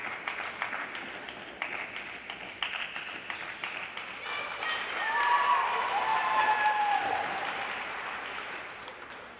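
Small audience applauding at the end of a figure skating program, with whooping cheers over the clapping. It swells to its loudest about halfway through, then fades away.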